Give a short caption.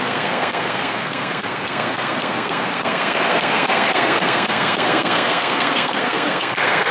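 Wood fire crackling under roasting crabs, with many small pops over a steady rushing noise. The rush gets louder in stretches that begin and end abruptly.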